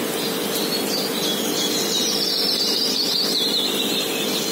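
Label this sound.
songbird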